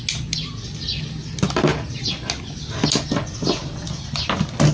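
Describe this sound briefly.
Irregular clicks and knocks of wires, tape and small parts being handled.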